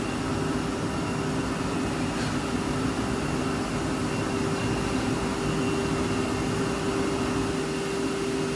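Steady hum of kitchen ventilation machinery, an even whooshing noise with a constant low tone that does not change.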